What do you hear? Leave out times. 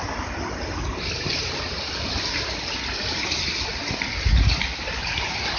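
Small shallow creek running over stones: a steady rush of flowing water. A few dull low thumps break in.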